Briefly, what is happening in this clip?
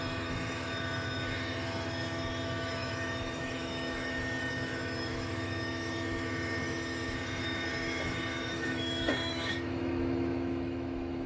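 Benchtop thickness planer cutting maple lumber.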